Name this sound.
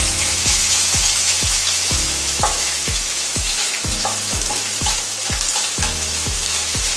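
frying food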